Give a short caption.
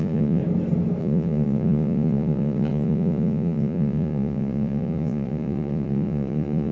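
Airliner jet engines running at low power while the plane taxis, heard inside the cabin as a steady low hum with a few held tones.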